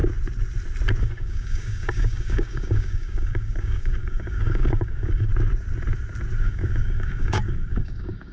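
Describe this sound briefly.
Graziella bicycle bumping fast down a wet, muddy dirt trail: a steady low rumble of tyres and frame over rough ground.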